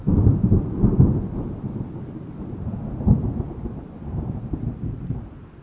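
Thunder in a rainstorm. A deep rumble breaks out about a quarter second in and rolls on, with a sharper crack about three seconds in, then dies away near the end, leaving the steady hiss of rain.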